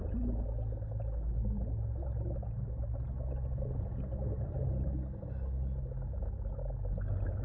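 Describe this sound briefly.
Underwater sound around a diver at work: a steady low rumble and churning water noise.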